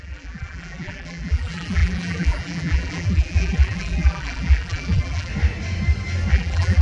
Lunapark Holesovice
Lunapark - in the former Park of Culture and Leisure in Holešovice exhibition area. Roller Caster during Sunday afternoon. Couple of fair attractions, around only few visitors. Vietnamese family resting on bench in front of the construction to observe the show.